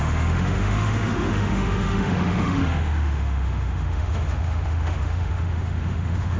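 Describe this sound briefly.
Ursus tractor's diesel engine running steadily under load while cultivating.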